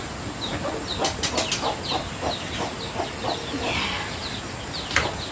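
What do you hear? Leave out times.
Chickens clucking, with a steady run of short high calls throughout and a few sharp clicks.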